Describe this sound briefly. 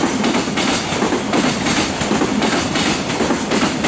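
Long JR Freight container train on container flatcars passing close by at speed, its wheels clattering over the rail joints in quick, uneven clicks.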